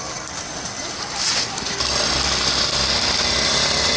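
Small dirt bike's engine running: faint at first, then a steady engine hum that sets in about halfway through and slowly gets louder as the bike comes nearer.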